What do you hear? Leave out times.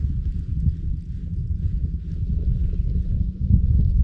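Wind buffeting the microphone: a steady low rumble, with a few faint sharp clicks in between.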